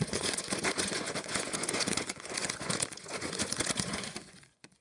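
Paper fast-food bag crinkling and rustling as it is handled, dying away about four and a half seconds in.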